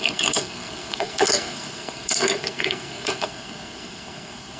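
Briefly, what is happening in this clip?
Steel wrenches clicking and clinking against a nut on a lathe's crossfeed screw as it is tightened with two wrenches.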